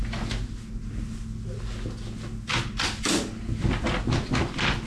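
Fabric rustling and short soft knocks as a cotton T-shirt is handled and spread out on a heat press's lower platen, over a steady low hum. The handling noises come in a quick cluster from about halfway through.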